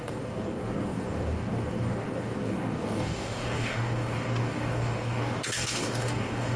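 A single sharp knock less than half a second in, as a sneaker stomps a burnt plush toy on concrete, over a steady low mechanical hum. A brief cluster of clicks and rustles comes about five and a half seconds in.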